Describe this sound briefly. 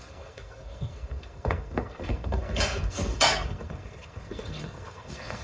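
Goat kids' hooves tapping and scuffling on wooden barn floorboards as they play.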